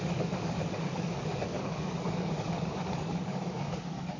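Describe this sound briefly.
Passenger train of Indonesian railways passing close by.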